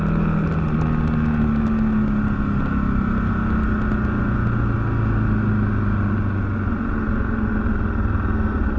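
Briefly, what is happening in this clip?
2008 Victory Vision Tour's V-twin engine running steadily under way, the motorcycle cruising on the road.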